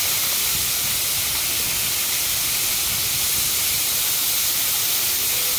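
Waterfall pouring and splashing onto rocks: a steady, hissing rush of falling water.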